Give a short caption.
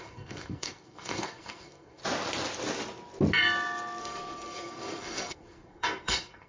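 Office-chair parts being unpacked and handled: plastic wrapping and packing foam rustling and tearing, with scattered clicks and knocks as parts are moved.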